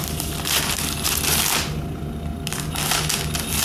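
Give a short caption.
Crinkling and rustling of a Catch Me If You Can cat toy's fabric cover in short, irregular bursts, as a kitten paws and pounces at the feather wand moving beneath it.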